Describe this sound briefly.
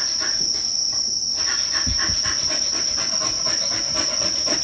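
A dog panting rapidly, in a quick even rhythm, over a steady high-pitched drone.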